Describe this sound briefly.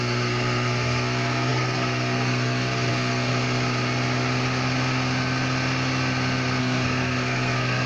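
Snowmobile engine running at a steady cruising speed, heard from the driver's seat, its pitch holding level with no revving up or down.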